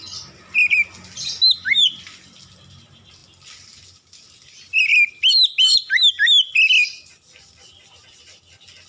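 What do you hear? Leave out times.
Oriental magpie-robin singing.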